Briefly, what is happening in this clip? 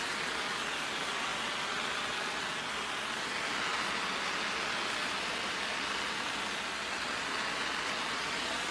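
Pressure washer water jet blasting paver bricks and concrete.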